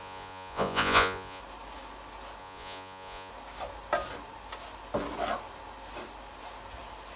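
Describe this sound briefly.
Wooden spatula stirring shredded kadayıf pastry in hot butter in a pot.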